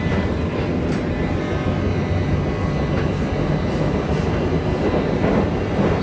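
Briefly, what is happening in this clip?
Berlin U-Bahn car running on the rails, heard from inside the carriage: a steady rumble of wheels and running gear with a few knocks from the track.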